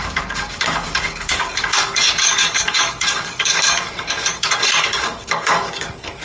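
Irregular metallic clicks and scrapes from a steel mounting bracket being handled against a chassis while its hex screws are threaded in by hand, finger tight.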